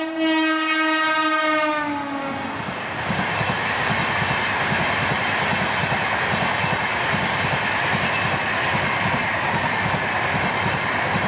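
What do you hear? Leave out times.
An express passenger train passing at speed. The locomotive's horn sounds in two blasts, its pitch dropping slightly as the engine goes by. A steady rush of the coaches follows.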